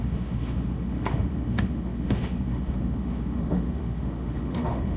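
A metal spoon tapping and scraping against an aluminium pot of rice as it is stirred: a handful of short, sharp clicks a second or so apart over a low steady hum.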